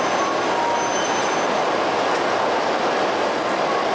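Steady, loud rushing noise of a coupled E5 and E6 Shinkansen set standing at the platform with its onboard equipment running, and a faint high whine that comes and goes.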